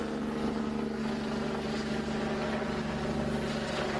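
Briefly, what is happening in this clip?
Air-ambulance helicopter lifting off and flying away, its engines and rotor running loud and steady.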